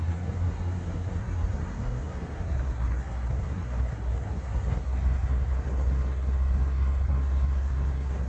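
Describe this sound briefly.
Steady rushing noise of a shallow river flowing, with a heavy low rumble of wind on the microphone.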